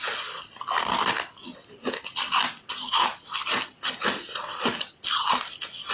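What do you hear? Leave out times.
Close-up biting and chewing of a green ball of packed ice, frozen from compacted ice with no water added: a dense run of crisp crunches.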